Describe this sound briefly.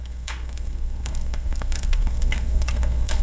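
Wood fire crackling in a fireplace.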